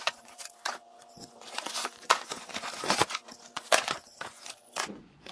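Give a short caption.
Plastic packaging crinkling and cardboard box flaps being handled, a dense run of irregular crackles, rustles and small knocks.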